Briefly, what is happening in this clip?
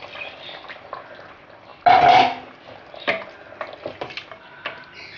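Wooden ladle stirring coconut milk into mutton curry in a stainless steel pot, knocking against the pot with a string of short taps.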